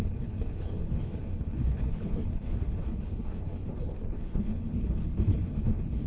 Ji'an Township, Hualien County - Accident
This paragraph recording process, Train butt process occurs, Train Parking, Binaural recordings, Zoom H4n+ Soundman OKM II